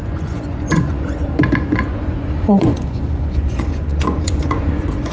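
Scattered light clicks and clacks of a precision screwdriver and the spot welder's plastic case and circuit board being handled during disassembly, over a low steady hum.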